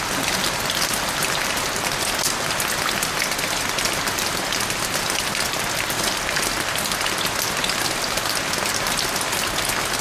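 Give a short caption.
Steady rain falling on a surface: a dense, even hiss of countless small drop taps.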